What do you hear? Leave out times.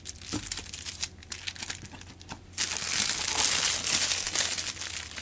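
Plastic packaging crinkling and rustling as it is handled, pulled and torn open, with scattered light clicks and taps of small boxes and a case.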